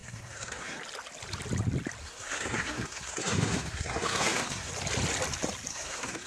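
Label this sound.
wind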